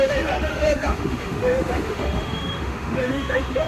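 Men's voices calling back and forth between two fishing boats, over a fishing boat's engine running steadily.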